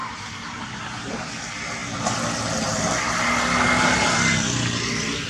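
A motorbike passing close by: its engine and tyre noise swell to a peak about three and a half seconds in, then fade as it goes away.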